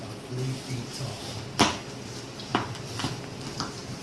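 Small dogs chewing on their toys: sharp clicks of teeth on the toy, the loudest a little under two seconds in and a few smaller ones after. Low grunting sounds come on and off through the first half.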